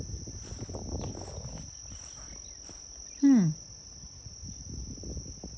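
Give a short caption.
Steady high-pitched insect trilling, crickets or the like.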